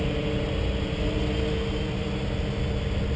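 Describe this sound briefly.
Small multirotor's electric motors and propellers humming steadily while it hovers in GPS position hold, the pitch of the hum shifting a little as the controller corrects its drift. A low rumble of breeze on the microphone runs underneath.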